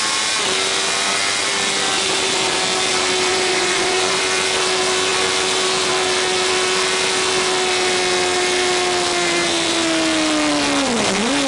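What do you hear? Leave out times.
Onboard sound of a Fury race car's engine at racing speed: a high, steady engine note with wind noise.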